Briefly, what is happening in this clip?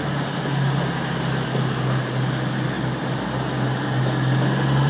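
Class 222 Meridian diesel-electric multiple unit running past along the platform, its underfloor diesel engines giving a steady low drone.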